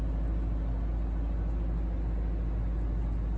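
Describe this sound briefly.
Air conditioner running in a small mobile kitchen: a steady hum with an even rush of air.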